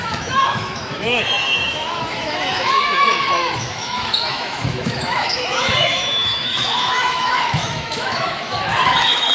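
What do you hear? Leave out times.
Indoor volleyball play in a large echoing gym: players and spectators shouting and calling out, with repeated sharp smacks of the ball being hit and landing.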